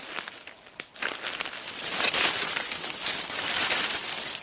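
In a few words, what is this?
rustling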